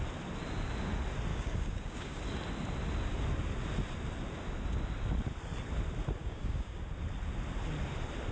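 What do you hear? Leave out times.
Whitewater rapids rushing loudly around a kayak, with water splashing over the bow, and wind buffeting the microphone in uneven gusts.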